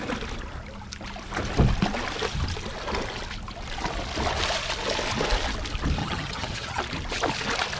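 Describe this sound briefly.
Water splashing and sloshing beside a small boat as a hooked conger eel thrashes at the surface, with wind on the microphone and a few dull knocks.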